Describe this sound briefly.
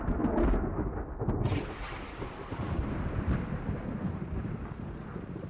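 Thunder rumbling and rolling over falling rain, loud.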